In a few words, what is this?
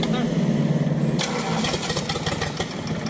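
diesel engine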